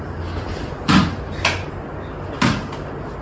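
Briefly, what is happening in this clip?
A few sharp knocks of a ball in home cricket play, hit and bouncing off the hard floor and walls of a room.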